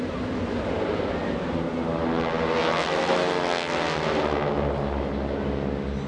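Formation of six SNJ/T-6 Texan trainers passing low overhead, their Pratt & Whitney R-1340 radial engines and propellers swelling to a peak midway and then dropping in pitch as they go past.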